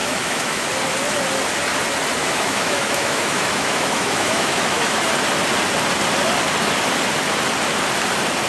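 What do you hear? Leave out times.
Heavy rain pouring steadily onto the ground, rooftops and a water-filled concrete basin, an unbroken dense hiss of many drops at an even level.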